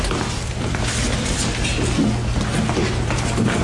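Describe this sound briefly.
Several people in boots walking and shuffling out of a room on a hard floor, scattered knocks of footsteps.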